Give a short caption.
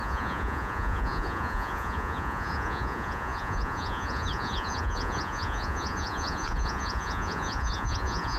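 A small songbird singing.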